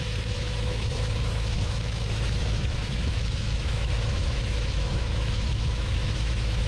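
Hydroseeder spraying a jet of slurry from its hose nozzle: a steady rushing hiss over a constant low engine and pump drone, with a faint steady whine.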